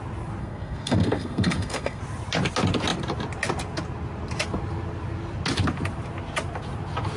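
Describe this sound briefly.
Cable ends and wires being pulled off lead-acid golf-cart battery terminals and handled.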